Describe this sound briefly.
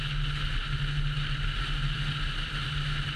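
Steady road and wind noise from a car driving at speed, with a low engine drone underneath, heard from a camera mounted on the hood.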